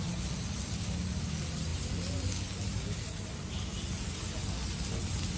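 Chopped onions and tomatoes sizzling on a hot flat-top griddle, an even hiss over a steady low rumble.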